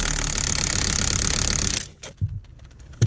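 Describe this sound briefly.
Hand-work noise under a car dashboard: scattered clicks, knocks and rustling as a hand tool and the blower fan housing are handled.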